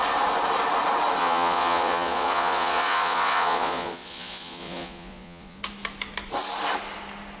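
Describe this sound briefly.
MIG welder welding thin car-body steel in bursts.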